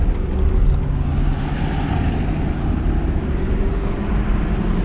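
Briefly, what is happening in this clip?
1967 Mercury Cougar's V8 engine running under way, heard from inside the cabin with road and tyre noise, as a steady low rumble.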